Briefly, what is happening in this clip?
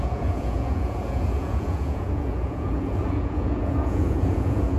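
MTR M-Train metro train heard from inside the car while running at speed: a loud, steady rumble of wheels and running gear with a faint steady whine over it.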